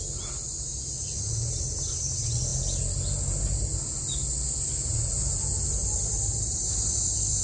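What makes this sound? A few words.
cicada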